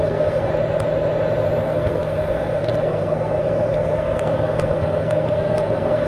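Power drill running steadily at low speed, spinning a brushed motor's armature held in its chuck, with a few faint ticks.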